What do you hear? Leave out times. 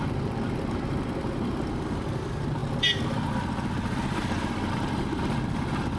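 Motorcycle engine running steadily while riding uphill, with a dense low rumble of wind on the microphone.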